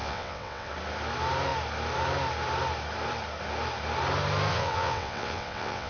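Car engine running at a fast idle of about 2000 rpm while carb cleaner is sprayed into the intake through the PCV hose; the engine speed wavers up and down and the sound swells and fades with it.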